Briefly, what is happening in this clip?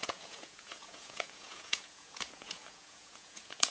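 Crinkling and tearing of a surprise egg's wrapper being opened.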